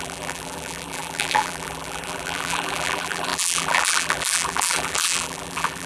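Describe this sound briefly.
Hand ratchet wrench clicking in short bursts.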